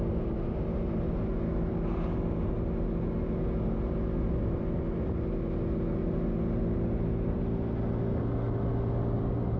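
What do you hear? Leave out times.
Alfa Romeo Spider's twin-cam four-cylinder engine running at a steady cruise, with a nearly constant engine note over road and wind noise, heard from inside the car.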